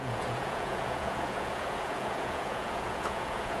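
Steady, even hiss of background room noise with no speech, starting after a brief silent gap.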